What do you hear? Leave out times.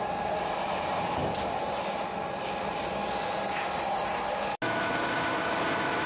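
A fire hose sprays water with a steady hiss over a constant mechanical hum.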